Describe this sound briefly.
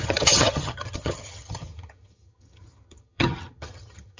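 Beef steak searing in oil in a frying pan.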